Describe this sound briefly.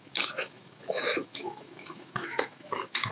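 Close-miked eating sounds of a person biting and chewing chicken biryani, pulling meat off a chicken leg piece by hand: irregular wet smacks and clicks of chewing.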